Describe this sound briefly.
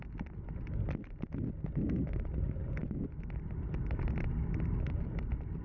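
Bicycle riding on an asphalt street heard through a handlebar-mounted action camera: wind buffeting the microphone and tyre rumble, with scattered clicks and rattles.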